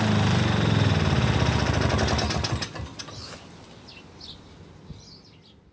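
Rover M120X mower's Suzuki two-stroke engine running at a steady speed after a carburettor clean and new spark plug, then shut off about three seconds in, its firing slowing as it runs down. Birds chirp afterwards.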